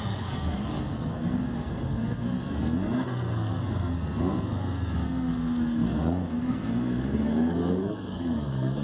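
Several modified cars driving off one after another, their engines revving and accelerating past, pitch rising and falling again and again with overlapping engines.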